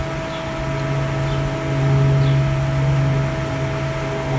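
Steady machine hum, like a motor or fan running, holding one low tone and swelling slightly about two seconds in.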